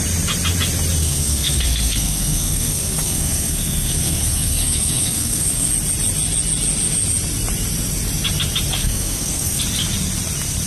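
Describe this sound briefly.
Insects buzzing in a steady high chorus that swells and fades.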